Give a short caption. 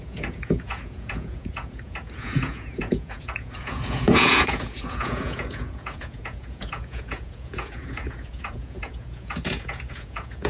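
Small metallic clicks and clinks of steel tweezers and a screwdriver working on a Seiko 6139 chronograph movement as it is taken apart, with parts set down.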